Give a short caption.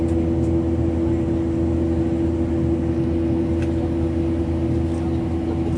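Jet airliner cabin noise in flight, heard from inside the cabin: a steady drone of engines and airflow with a constant hum.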